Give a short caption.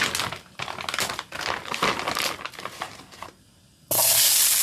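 Plastic bag crinkling and frozen dong-geurang-ttaeng (Korean meat patties) clattering into an empty frying pan, in separate clicks and rustles.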